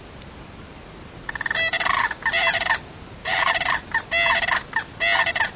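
A crane calling: a rattling call that opens with a quick stuttering run about one and a half seconds in, then goes on in about five loud phrases.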